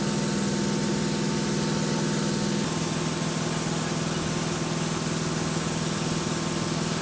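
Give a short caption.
A machine running steadily with a low hum.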